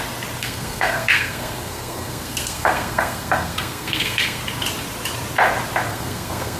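Light clicks and taps, a dozen or so at irregular intervals, from a Babyliss Pro curling iron being handled and worked through the hair.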